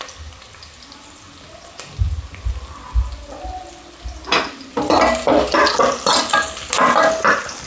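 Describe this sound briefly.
A spoon scraping and knocking against a steel pot as chopped onions are stirred in hot oil to fry, with a light sizzle.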